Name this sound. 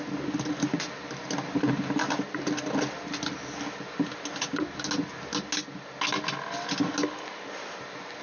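outlet disassembly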